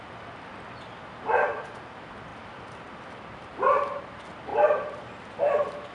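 A crow calling: four short caws, one about a second in and three in quick succession near the end.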